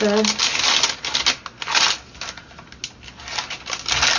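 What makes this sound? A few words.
paper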